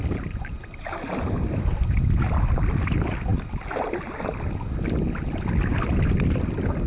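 Water splashing and lapping around a Sun Dolphin fishing kayak on choppy river water, with wind buffeting the microphone as a steady low rumble.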